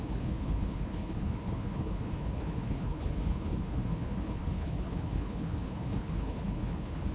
Ambient Tone
Ambient room or building tone.
ambiance, ambience, ambient, atmo, atmos, atmosphere, background, background-sound, general-noise, hum, indoors, noise, room, room-noise, tone, white-noise